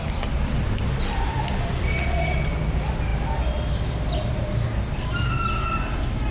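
Several short, high animal calls, a few sharp clicks between about a half and one and a half seconds in, and a steady low outdoor rumble throughout.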